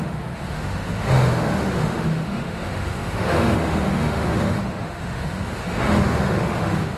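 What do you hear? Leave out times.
Large tracked whole-tree chipper's diesel engine running under load while it chips whole trees.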